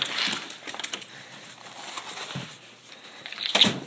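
Clicks and knocks of a front door's brass knob and deadbolt being worked as the door is opened, with a louder sharp thud near the end.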